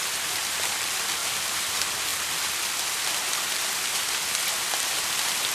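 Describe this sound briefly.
Steady rain falling: an even hiss of many drops, with the occasional single drop ticking a little louder above it.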